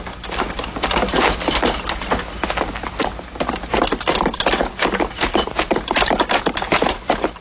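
Horse hooves clip-clopping with a horse-drawn wooden wagon knocking and rattling as it rolls: a dense, irregular run of sharp knocks.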